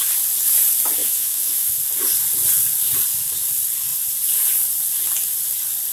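Chopped vegetables and spices sizzling as they fry in a pan, with a spatula stirring them and scraping the pan now and then.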